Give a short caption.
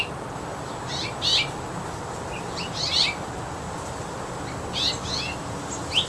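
Many short, high-pitched chirping calls in quick, irregular succession, over a low steady hiss.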